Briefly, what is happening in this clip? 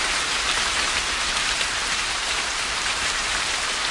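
Steady rain, an even hiss without a break.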